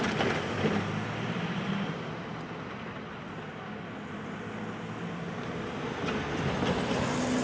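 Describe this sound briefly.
Passing road traffic.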